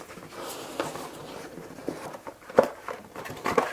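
Hands handling a cardboard product box and its inner cardboard packaging: soft rustling and scraping with a few light taps, and one sharper knock a little under three seconds in.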